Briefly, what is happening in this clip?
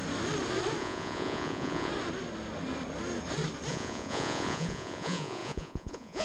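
Mini FPV racing quadcopter's brushless motors (ZMX Fusion 2206-2300kv) whining with throttle.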